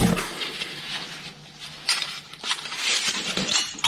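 Front brake caliper being worked off its carrier by hand: light scattered metallic clicks and scrapes, with a sharp ringing metal clink about four seconds in.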